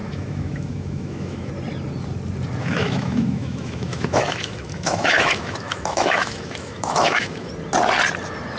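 Hands working raw chicken pieces in a metal pan: a run of short, noisy squishing rustles about once a second, starting about two and a half seconds in after a faint steady hum.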